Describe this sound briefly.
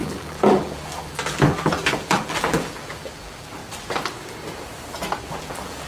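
Footsteps on a debris-littered floor: irregular knocks and scuffs.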